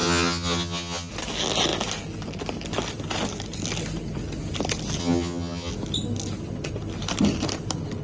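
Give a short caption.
Plastic snack bags crinkling as they are picked up and handled, in irregular bursts, over a steady low hum.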